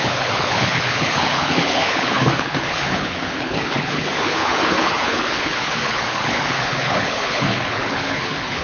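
Steady rolling rumble of Lionel O gauge model trains running on three-rail track, with a low motor hum under the wheel noise.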